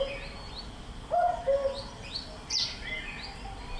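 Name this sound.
cuckoo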